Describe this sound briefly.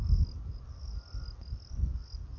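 Insects in the grass chirring in a fast, pulsing, high-pitched trill that keeps going.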